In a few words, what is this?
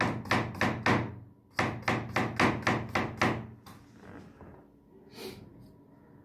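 knife chopping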